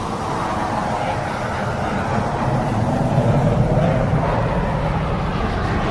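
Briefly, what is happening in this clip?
Aircraft towing tractor working under the load of an airliner, a steady heavy engine drone with slowly sweeping higher tones.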